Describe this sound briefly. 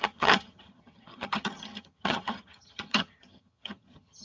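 Plastic knocks, taps and scrapes as short PVC pipe pieces are pushed into holes cut in a large plastic water jug: an irregular clatter.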